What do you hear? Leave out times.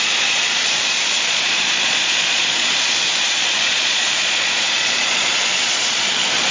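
Rolls-Royce Avon turbojets of two English Electric Lightning F6 jets running steadily on the ground: a loud continuous hiss with a high whine that shifts a little in pitch.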